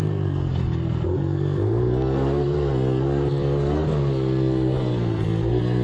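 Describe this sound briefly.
A racing ATV's engine heard from on board, revving up and down continually as the rider works the throttle.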